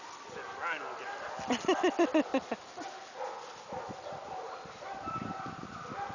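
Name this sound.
dog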